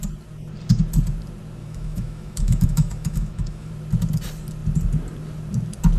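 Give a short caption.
Computer keyboard typing in a few short bursts of keystrokes with pauses between them.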